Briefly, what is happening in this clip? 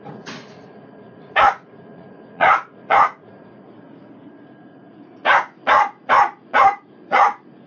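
Ten-week-old puppy barking from its wire crate: short, sharp barks in three bouts of six to eight.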